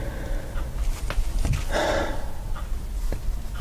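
A man sighing: one breathy exhale about halfway through, with a few faint clicks around it.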